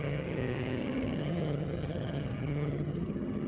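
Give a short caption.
Douglas DC-3's twin radial piston engines droning as the aircraft passes low overhead.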